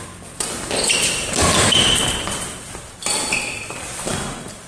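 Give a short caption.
Badminton rally.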